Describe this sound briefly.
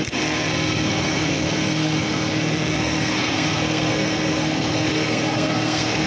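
TIG welding arc on a steel pipe root pass.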